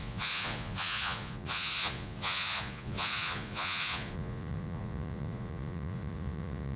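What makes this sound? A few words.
masking tape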